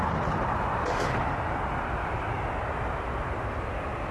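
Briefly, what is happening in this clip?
Jet engines of an Airbus A321 idling as it taxis past and away.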